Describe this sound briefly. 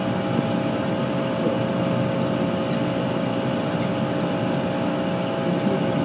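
Steady electrical hum with a thin, high-pitched whine over faint hiss, unchanging throughout.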